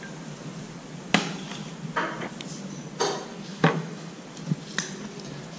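Light clatter of kitchenware on a countertop: a few sharp knocks and clinks, the loudest about one and a half seconds in, with two brief rustles between them.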